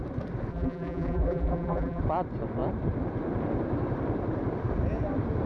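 Motorcycle being ridden at low speed: its engine running under a steady low rumble of wind on the microphone, with a brief voice call about two seconds in.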